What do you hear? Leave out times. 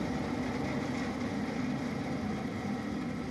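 DoALL V-36 vertical bandsaw running with no cut, its motor and blade drive making a steady hum. The blade speed is being changed by hand while it runs.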